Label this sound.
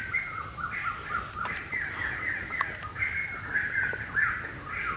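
animal calls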